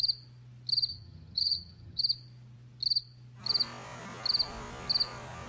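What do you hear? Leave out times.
Cricket chirping.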